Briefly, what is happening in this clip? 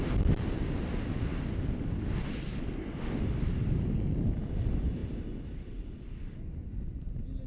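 Airflow buffeting the microphone of a camera carried in flight under a tandem paraglider: a loud, steady low rumble of wind.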